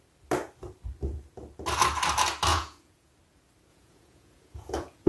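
Small plastic sewing clips clicking shut on layered fabric, with light rustling as the fabric is handled. There are a few sharp clicks about half a second in, a denser run of clicks and rustling from about two to three seconds, and two more clicks near the end.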